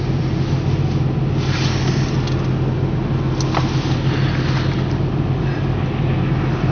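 Steady low hum of a 2008 Mazda CX-9's V6 engine and road noise, heard from inside the cabin while driving.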